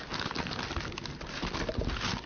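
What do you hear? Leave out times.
Paper crinkling and rustling as a box of plates is unpacked by hand, with a few sharp knocks.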